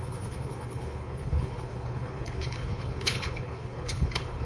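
A Deli watercolour pencil scratching and clicking lightly against a paper test sheet in a few short strokes, mostly from about halfway through, over a steady low hum.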